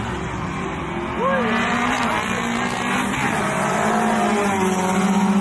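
Street-race cars, a 2.4 MIVEC and a nitrous-equipped 1.8, revving hard and accelerating away at the launch of a drag race. They get louder about one and a half seconds in and are loudest near the end.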